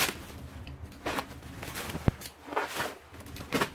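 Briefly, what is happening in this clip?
Black plastic wrapping being cut with a box cutter and pulled off a bubble-wrapped parcel, crinkling and tearing in irregular bursts.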